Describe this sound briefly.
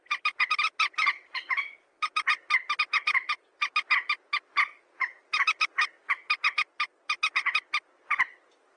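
Common moorhen calls recorded for use as a hunting call.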